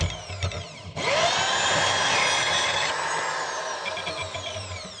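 Makita 2107F portable bandsaw cutting 4 mm aluminium alloy plate clamped in a vise. It chatters and rattles for the first second, dips briefly, then cuts steadily with high ringing tones that slowly fall in pitch, and eases off near the end. The chatter comes from the work bouncing where it is not held tight enough.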